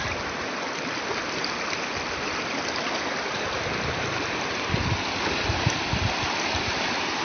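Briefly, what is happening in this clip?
Shallow rocky stream rushing close to the microphone: a steady hiss of running water.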